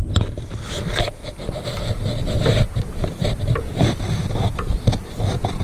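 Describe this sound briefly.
Scraping, rustling and knocking of a dog and hands moving against a metal dog box and its slatted gate as the dog is put in.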